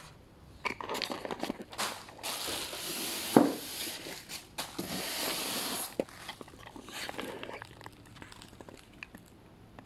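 Plastic packaging crinkling and rustling in bursts as it is handled, with one sharp knock about three and a half seconds in.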